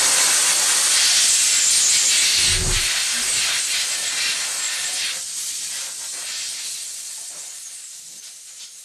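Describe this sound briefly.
Flood coolant spraying inside a Tormach 1100MX CNC mill's enclosure as it machines an aluminium part.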